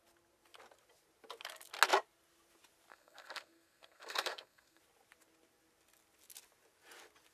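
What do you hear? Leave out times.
Irregular short bursts of rattling and rustling handling noise from hands working with tools and parts, with brief pauses between bursts.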